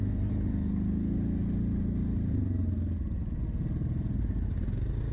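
Kawasaki KVF 750 Brute Force ATV's V-twin engine running while riding at low speed, its pitch rising a little and then easing off about halfway through.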